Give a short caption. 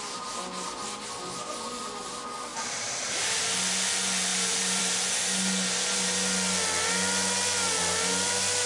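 A small angle grinder with an abrasive disc grinds the rough fiberglass edge of a mould, its pitch wavering under load.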